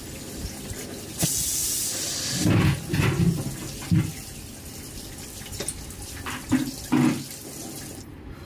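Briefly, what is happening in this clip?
Water running steadily.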